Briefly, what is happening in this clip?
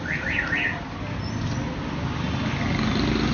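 Fish cutter's long knife drawn in several quick scraping strokes across a stone block to sharpen the blade.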